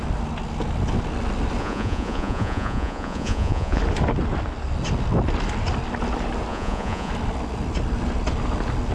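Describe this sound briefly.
Mountain bike riding a trail: wind buffeting the camera microphone as a continuous rumble, with the bike rattling and knocking over rough ground throughout.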